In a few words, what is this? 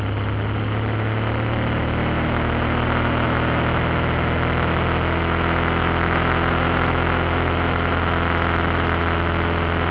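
airplane engine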